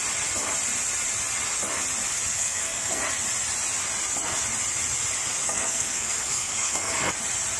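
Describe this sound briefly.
Leapion T8000 fiber laser tube cutter cutting 1 mm stainless steel round tube.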